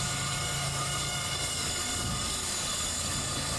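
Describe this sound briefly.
450-size electric RC helicopter in flight, its motor and rotor giving a steady whine of several high held tones. Underneath is an uneven low rumble of wind on the microphone.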